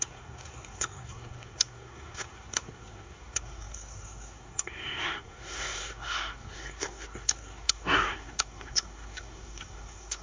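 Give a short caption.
Close-up mouth sounds of eating soft, juicy langsat fruit: sharp wet smacks and clicks of chewing, with a few longer breathy slurps.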